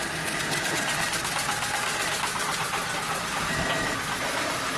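ILIFE V7S Pro robot vacuum-mop running in mopping mode with its vacuum motor off, dragging its mop pad across a laminate floor: a steady mechanical whir with fine rapid clicking.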